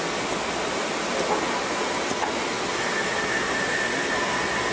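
Steady, loud machinery noise from the automatic welding rig and its workshop, an even hiss and rumble, with a faint high whine coming in about halfway through.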